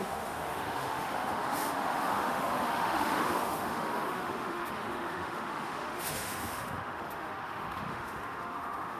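Road traffic noise: a car passing, its tyre and engine noise swelling to a peak about three and a half seconds in and then fading.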